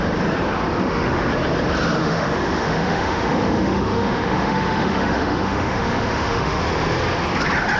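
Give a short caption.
Go-kart engine running hard at racing speed, a continuous drone with short bursts of tyre squeal here and there through corners.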